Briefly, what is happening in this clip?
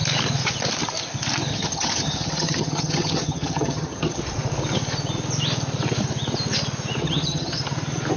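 Footsteps squelching and slapping through wet, sticky mud on a dirt track.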